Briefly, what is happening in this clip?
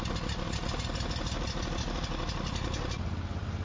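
Gasoline engine of a portable sawmill running steadily at working speed. Its sound changes abruptly several times.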